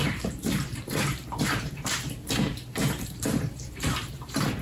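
Diced raw chicken thigh being massaged by gloved hands in a stainless steel bowl of marinade (soy, rice wine, sugar, cornstarch, egg white and oil), with faint wet squelching about twice a second.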